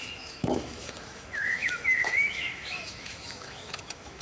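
A sharp knock just under half a second in, the loudest sound. A lighter click follows about a second and a half later, and two faint clicks come near the end. Birds chirp in between.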